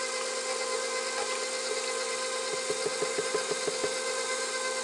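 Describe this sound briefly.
Electric stand mixer's motor whining steadily as its wire whisk beats whipping cream into a cream-cheese frosting.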